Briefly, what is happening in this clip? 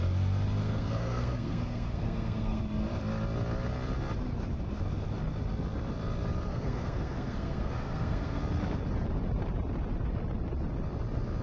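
Yamaha R15M's single-cylinder engine heard from the saddle while riding, its note rising and falling over and over as the rider accelerates and eases off. A steady rush of wind and road noise runs underneath.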